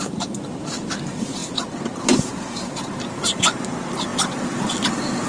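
A single sharp knock about two seconds in, heard from inside a car, among scattered faint clicks over a low background hum.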